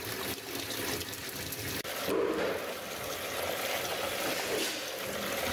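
Water rushing into a top-loading washing machine as it fills, with detergent powder being poured into its dispenser drawer.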